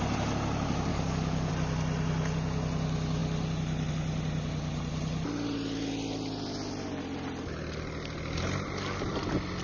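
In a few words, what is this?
tractor engine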